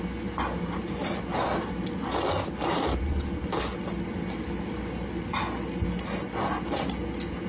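Eating noodle soup from a clay pot: wooden chopsticks stirring and lifting wide noodles in the broth, with short wet slurping and chewing sounds. The bursts come irregularly, the loudest two close together about two and a half to three seconds in.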